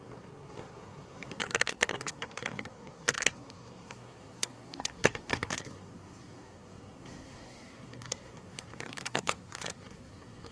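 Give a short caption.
Thunderbolt 1000T tornado siren winding down after a test, its several tones falling slowly in pitch over a low steady hum.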